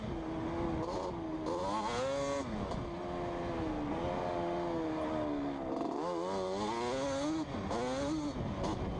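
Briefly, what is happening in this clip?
Yamaha Banshee's twin-cylinder two-stroke engine, fitted with replica Toomey T5 expansion-chamber pipes, revving up and dropping off again and again as the quad is ridden hard on the throttle through the gears.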